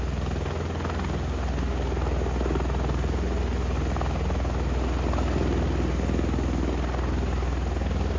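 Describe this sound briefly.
Two Bell Boeing V-22 Ospreys' proprotors and turboshaft engines running loud and steady as the tiltrotors lift off vertically and climb away.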